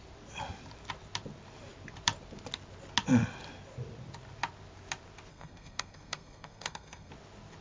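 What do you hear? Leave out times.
Irregular small clicks and ticks of a screwdriver working out the screws that hold a laptop's hard drive in place, with metal parts clicking against the chassis.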